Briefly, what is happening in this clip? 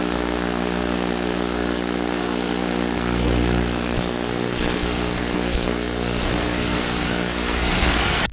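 Audio from the Zohd Drift's onboard analog FPV camera and video link: a loud, steady buzzing drone with many layered tones.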